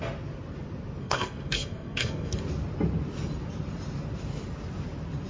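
A few sharp metal clinks from a wok as fried rice is tipped and scraped out onto a plate, the clearest around one and a half to two seconds in, over a steady low hum.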